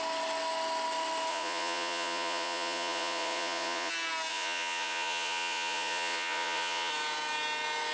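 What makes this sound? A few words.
thickness planer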